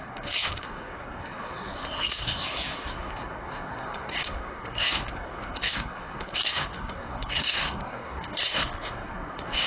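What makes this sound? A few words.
scraping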